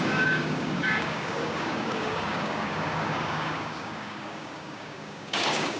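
Steady traffic rumble and hiss from a street. Near the end comes a short clatter of a door being opened.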